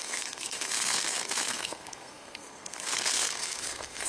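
Wrapping of a sterile field bandage crinkling as it is unwrapped and handled by hand, in two spells with a short pause between.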